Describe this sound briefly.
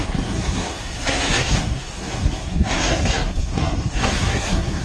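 Wind buffeting the microphone of a snowboarder's body-mounted camera at speed.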